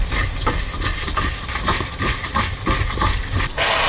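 Hijiki seaweed being scrubbed by a gloved hand with coarse salt in a plastic bowl: a run of irregular wet rubbing and gritty clicking sounds. Near the end, tap water starts running into the bowl with a steady hiss.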